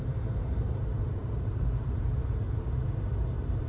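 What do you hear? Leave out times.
1988 Porsche 911 Turbo's air-cooled turbocharged flat-six engine pulling steadily at cruising speed, heard from inside the cabin along with road noise.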